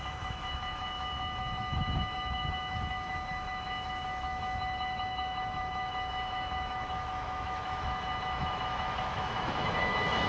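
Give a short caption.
Dutch level-crossing warning bell ringing steadily while an NS Intercity passenger train passes.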